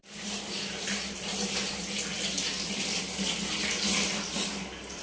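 Water running from a tap, a steady hiss with a low steady hum beneath. It starts after a short break about a third of half a second in and eases off near the end.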